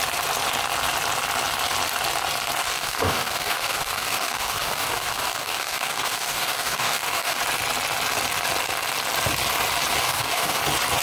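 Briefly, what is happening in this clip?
Tomato paste frying with boiled lamb and okra in a nonstick pan: a steady sizzle, with a wooden spoon stirring.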